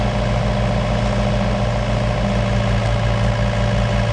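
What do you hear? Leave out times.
An engine idling steadily, with an even low throb that does not change.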